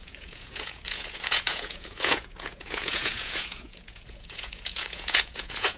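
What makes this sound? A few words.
card pack wrapper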